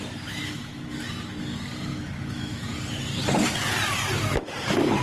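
R/C monster truck's motor whining as it revs hard, its pitch sliding, then a sharp smack about four and a half seconds in as the truck comes down from a jump.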